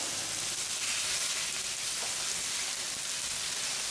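Meat frying in a hot pan: a steady sizzling hiss.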